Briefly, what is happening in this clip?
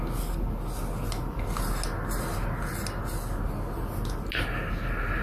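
Helios-40 85 mm f/1.5 lens being handled: faint ticking and rubbing of its knurled metal rings as they are turned.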